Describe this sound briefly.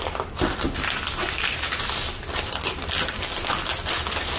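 Small plastic bags of diamond-painting drills crinkling and rustling as they are handled and packed back into a container.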